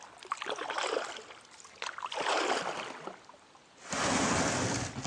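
Kayak paddling in shallow river water: uneven splashes and drips from the paddle strokes, with a few light knocks. Near the end comes a louder, even rush of noise lasting about a second.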